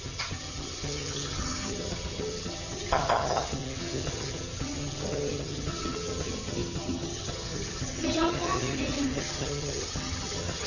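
Onion-tomato masala with whole spices frying in hot oil, sizzling steadily as a wooden spoon stirs it around the pan: the bhuna stage, where the masala is fried until the oil separates.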